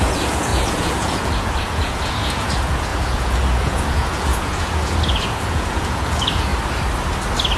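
Steady rushing of a rocky forest stream, with a few short bird chirps in the second half.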